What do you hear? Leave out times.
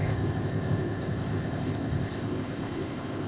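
Shop machinery running: a band saw and a dust collector hum steadily.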